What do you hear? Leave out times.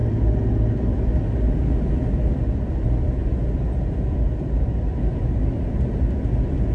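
Jeep Rubicon driving at road speed, heard from inside the cab: a steady engine and tyre rumble.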